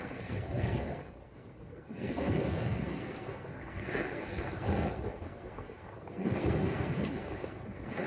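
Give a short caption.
Small sea waves washing against shoreline rocks.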